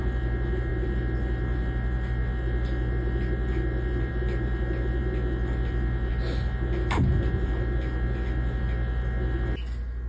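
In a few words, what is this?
cockatiel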